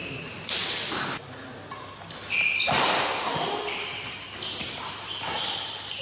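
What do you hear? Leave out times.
Badminton rally: several sharp smacks of racket strings hitting the shuttlecock.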